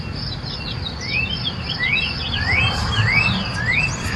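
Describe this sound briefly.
Evening outdoor ambience.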